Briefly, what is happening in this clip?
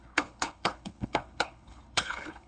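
Metal spoon stirring ground beef, onions and bell peppers in a metal skillet.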